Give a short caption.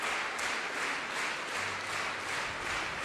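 Concert hall audience applauding, the clapping falling into a steady rhythmic beat.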